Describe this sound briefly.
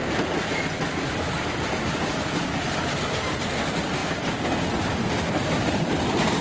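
Freight cars of a long mixed freight train rolling past.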